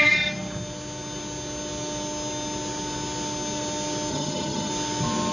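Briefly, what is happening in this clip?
CNC router running.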